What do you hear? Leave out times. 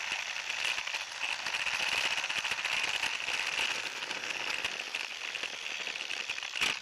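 Toy train carrying an onboard camera, rattling and clattering steadily as its wheels run along plastic toy track.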